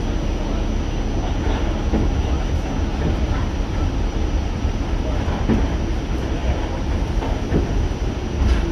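New York City subway train running, heard from inside the car: a steady low rumble of wheels on the rails with irregular clatter and knocks, one louder knock near the end.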